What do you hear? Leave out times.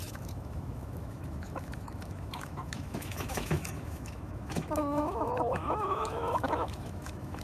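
Hens clucking while feeding.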